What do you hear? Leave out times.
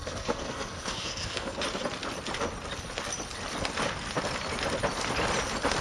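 A team of harnessed mules pulling a wagon at a run.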